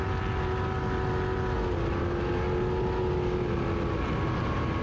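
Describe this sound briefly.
Race jet boat's engine running hard at speed, heard from on board over the rush of wind and water.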